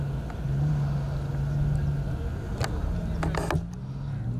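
Rally jeep's engine running as it speeds along a dirt track, its pitch shifting up and down in steps. A few sharp clicks come about three-quarters of the way through, one a loud crack.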